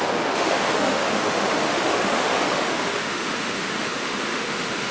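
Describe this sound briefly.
Oirase Stream's rapids rushing over rocks.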